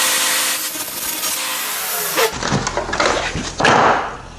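Table saw blade cutting across a sheet of plastic laminate, a loud hiss over the motor's steady hum that stops abruptly about two and a half seconds in. Near the end a sheet scrapes as it slides across the saw's steel table.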